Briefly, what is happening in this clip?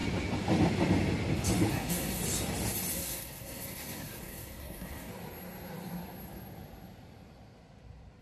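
Freight train of silo tank wagons, hauled by a class 270 electric locomotive, passing close by: wheels clattering over rail joints with a steady rumble.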